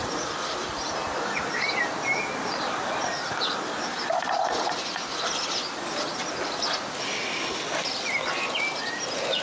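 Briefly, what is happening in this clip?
Outdoor background noise with small birds chirping now and then, short quick notes.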